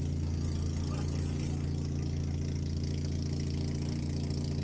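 An engine running steadily at idle, a constant low hum with no revving.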